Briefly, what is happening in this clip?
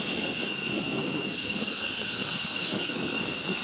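F-15 Eagle fighters taxiing: their Pratt & Whitney F100 turbofans give a steady high-pitched whine over a rough, continuous rumble.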